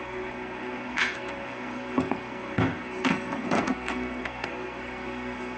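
Sharp plastic clicks and taps as the Huawei Y6s back cover is pried off its frame and handled: about a dozen over three or four seconds, the first the loudest, over a faint steady hiss that cuts out near the end.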